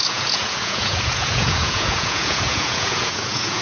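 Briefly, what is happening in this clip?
Steady rush of water from a small waterfall and rocky creek.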